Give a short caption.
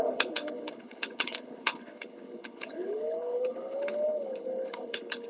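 Light, irregular clicking and scraping as old gasket material is scrubbed and picked off a Briggs & Stratton mower's carburetor mounting flange.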